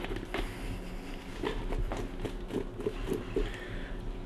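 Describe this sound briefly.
Light clicks and knocks as a plastic pitcher of pineapple chunks is handled and pineapple is dropped into a bowl.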